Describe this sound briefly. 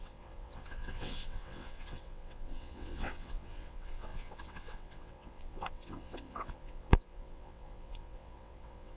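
Muffled water movement heard through an underwater camera housing.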